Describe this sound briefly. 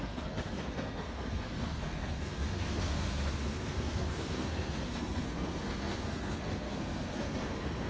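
Freight train's cars rolling past close by: a steady rumble and clatter of steel wheels on the rails.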